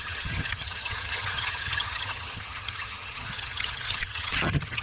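Churning water sloshing and splashing at the surface of a fast-flowing water park river, heard through a GoPro's waterproof housing at the waterline. Scattered splashes break through the steady rush, the loudest about four and a half seconds in.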